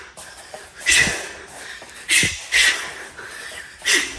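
Short, sharp exhales pushed out through the mouth with each punch: five quick breaths, a single one, then two pairs in fast combinations.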